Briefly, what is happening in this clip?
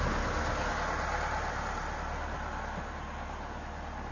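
Small 600 mm narrow-gauge diesel locomotive running past at low speed.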